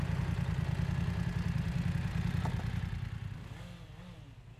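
Two naked motorcycles, a Honda CB650R with a 649 cc four-cylinder and a BMW F 900 R with an 895 cc two-cylinder, idling side by side, then pulling away about three and a half seconds in, their engine sound fading as they ride off.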